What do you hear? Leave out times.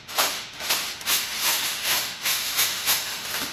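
Reynolds Wrap aluminium foil crinkling in a rapid run of crackles as a sheet is spread and pressed down over a baking dish.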